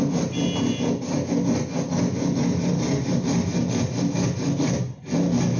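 Hand saw cutting through wood in rapid, regular back-and-forth strokes, pausing briefly near the end.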